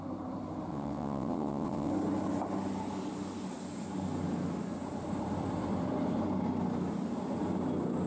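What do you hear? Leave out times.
CrossCountry Voyager diesel multiple unit passing through, its underfloor diesel engines and wheels on the rails.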